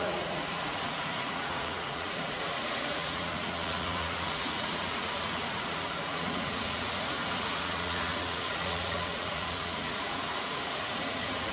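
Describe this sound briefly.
Electric stone-floor grinding machine running steadily, its motor humming as the rotating grinding head works across the stone floor.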